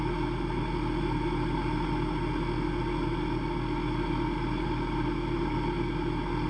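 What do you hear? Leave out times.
Hobby CNC lathe running at 2500 RPM while a carbide CCGT insert takes a light finishing cut on an aluminium bar at 0.002 inch per revolution. A steady machine drone with several held tones and a fast, even pulse that does not change.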